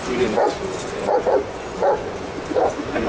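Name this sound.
dog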